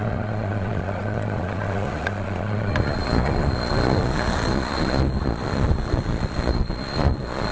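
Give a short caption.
A fishing boat's engine running with a steady low hum.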